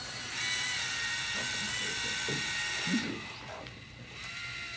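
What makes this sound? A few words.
robot motor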